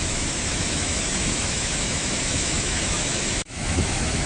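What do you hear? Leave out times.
Athirappalli waterfall: a steady rush of falling water crashing onto rock.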